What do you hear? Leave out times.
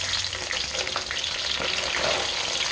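Fish pieces frying in oil in a steel wok, with a steady sizzle. A metal spatula scrapes and clicks against the wok as the fish is turned.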